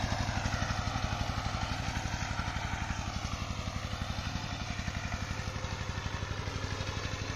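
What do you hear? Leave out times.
Walking tractor's single-cylinder diesel engine chugging steadily under load while its rotary tiller works the soil.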